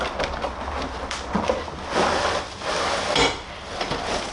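A cardboard box being opened and handled and a plastic-wrapped laptop stand slid out of it: cardboard and plastic scraping and rustling with scattered small knocks, and one sharp knock about three and a half seconds in.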